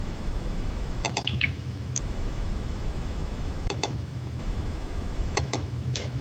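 A handful of faint computer mouse and keyboard clicks, some in quick pairs, as a commit is made and a menu item is chosen.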